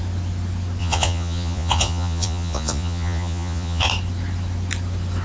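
A handful of scattered clicks from a computer mouse and keyboard as commands are picked and typed, over a steady low hum.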